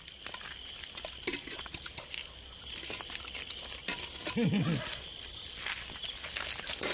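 Night insects chirring steadily at a high pitch, with scattered light clicks and taps, and a brief low murmur of a voice about two-thirds of the way in.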